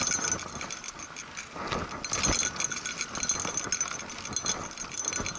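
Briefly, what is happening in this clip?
Mountain bike rattling and clinking as it rides over a bumpy dirt trail.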